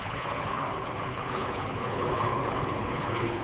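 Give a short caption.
Airliner jet engines at high power on a wet runway: steady jet noise with a whine of fan tones. The loudest part comes first, a four-engine Airbus A340 rotating for takeoff.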